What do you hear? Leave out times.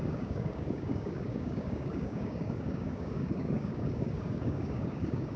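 Steady low rushing noise that does not change, with no distinct event standing out.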